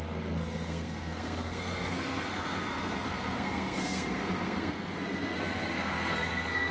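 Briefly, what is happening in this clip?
Diesel multiple unit passing close.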